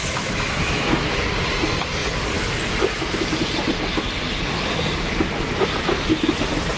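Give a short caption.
Renfe Media Distancia electric multiple unit passing at speed, its wheels clattering over the rail joints.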